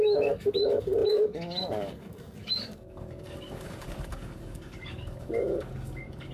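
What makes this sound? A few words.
dove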